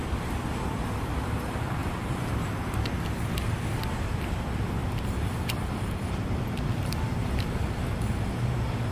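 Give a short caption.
Steady low rumble of city road traffic.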